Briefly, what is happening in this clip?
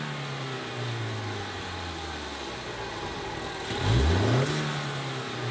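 The 2016 Ford Mustang EcoBoost's 2.3-litre turbocharged inline-four is revved while parked.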